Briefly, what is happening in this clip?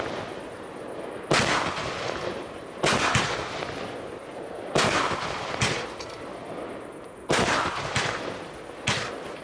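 Aerial fireworks from a firework battery firing shot after shot.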